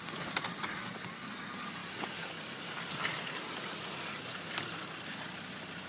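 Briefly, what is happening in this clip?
Four-wheel-drive vehicle's engine running at low revs as it crawls through a rocky river ford. Occasional sharp knocks come as the wheels hit rocks.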